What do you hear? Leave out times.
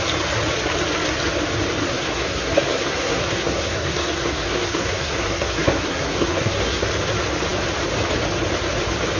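A tubewell running: water gushing steadily from its outlet pipe into a concrete tank, over the steady hum of the pump.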